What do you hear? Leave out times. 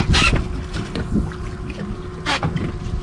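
Wind buffeting the microphone on an open boat at sea, with a faint steady hum underneath.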